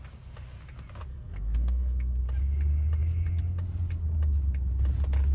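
A car's engine and road rumble heard inside the cabin, low and steady, swelling about one and a half seconds in as the car pulls away and gets up to speed.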